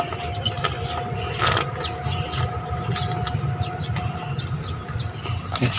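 Steady high-pitched chirring of insects over a low hum, with small clicks and rustles of a zippered fabric backpack being handled.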